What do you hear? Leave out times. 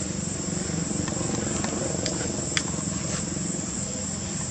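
Steady high-pitched chirring of insects.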